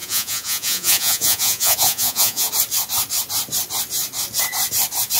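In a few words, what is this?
eraser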